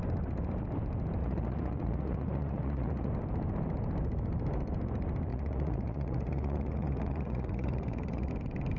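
Small boat's motor running steadily under way, a dense, even low rumble.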